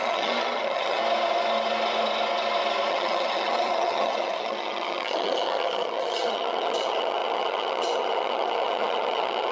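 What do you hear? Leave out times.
Scale-model RC sound modules playing simulated diesel engine running with rattle.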